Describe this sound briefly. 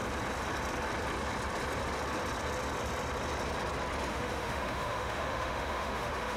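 Semi-truck diesel engine idling, a steady drone.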